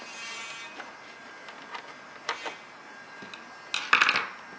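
Plastic parts of a radio-controlled tank's hull and turret ring being handled: a brief scrape at the start, a single click midway, and a louder short rattle about four seconds in.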